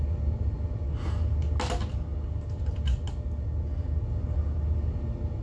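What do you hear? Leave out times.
A few sharp clicks and knocks.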